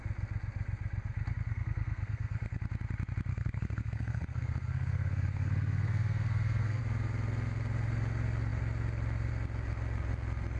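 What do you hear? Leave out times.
Motorcycle engine running steadily at low road speed, with rushing wind and road noise.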